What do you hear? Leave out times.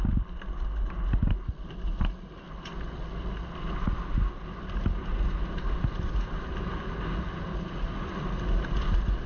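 Mountain bike rolling fast down a dirt track: wind buffeting the microphone as a steady rumble, tyre noise over the dirt, and frequent sharp knocks and rattles from the bike over bumps.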